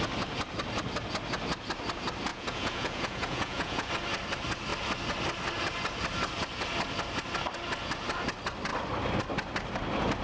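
1913 International Harvester Titan 45 hp tractor engine running steadily while powering a sawmill, with a quick, even beat of several knocks a second.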